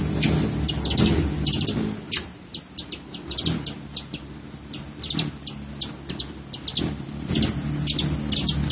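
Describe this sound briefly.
Hummingbirds at a feeder giving many sharp, high chip calls in quick, irregular runs throughout.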